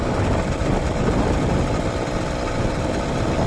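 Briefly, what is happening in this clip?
Small 80cc engine of a motorized bicycle running steadily under way.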